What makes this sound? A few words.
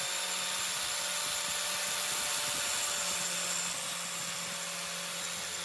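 angle grinder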